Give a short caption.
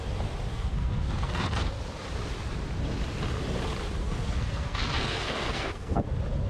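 Skis scraping and sliding on firm, wind-rippled snow during a ski descent, coming in surges with the turns, over a steady rumble of wind on the microphone.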